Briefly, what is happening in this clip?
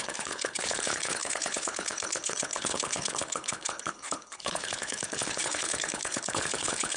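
Home-machined fire eater (flame-licker) engine running with a rapid, even clatter of pops.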